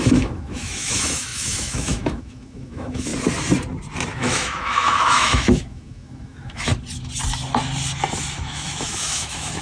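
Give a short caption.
A cardboard Nike shoebox being slid out of its cardboard sleeve and handled, in several long stretches of rubbing and scraping with a few sharp taps.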